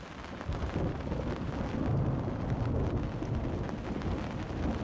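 Thunder rolling over the steady hiss of heavy rain; the low rumble swells about a second in and is loudest around two seconds.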